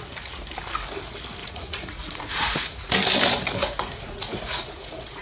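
Puppies eating wet food from shallow bowls: wet chewing and lapping with many small clicks. About three seconds in there is a louder noisy burst lasting about half a second.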